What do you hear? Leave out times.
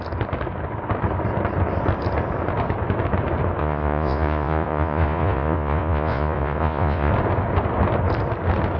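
Fireworks going off in a dense barrage, many bangs and crackles running together.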